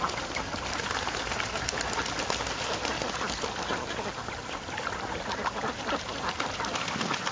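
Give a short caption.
A large flock of domestic ducks quacking together and splashing as they dabble through shallow muddy water.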